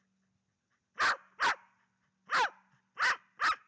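Corgi barking five times, loud and close: two quick barks, a short pause, then three more, aimed at a chicken it is facing.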